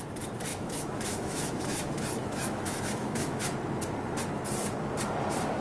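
Paper towel rubbed briskly over a red oak board, wiping it down in quick scratchy strokes, about four a second.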